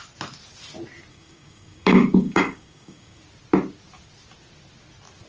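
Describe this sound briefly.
Handling noise from a thin plastic glue bottle being squeezed over a plastic plate: scattered sharp clicks and crinkles.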